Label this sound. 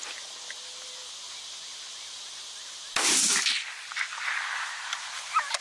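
coyote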